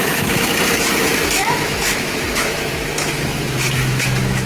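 A Perodua Kelisa's small three-cylinder engine idling steadily, its hum getting a little stronger about three seconds in. Several light clicks and knocks from handling sound over it.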